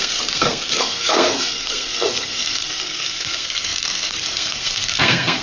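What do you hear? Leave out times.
Spice paste and fresh green leaves sizzling in an aluminium pot, stirred with a wooden spatula.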